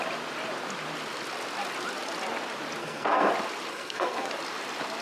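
Water running from a pipe through animal intestines as they are flushed clean, a steady trickle with sudden splashes right at the start and about two and a half seconds in, and a smaller one just after.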